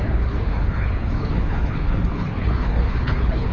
中山美術公園, Taipei City - Walking through the park
Walking through the park, Environmental sounds, Traffic Sound, Tourist, Clammy cloudy, Binaural recordings, Zoom H4n+ Soundman OKM II
10 February 2014, 15:51